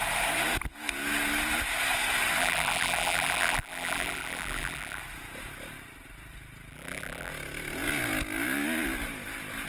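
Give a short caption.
Motocross dirt bike engine revving up and falling off again and again as the rider accelerates and shifts.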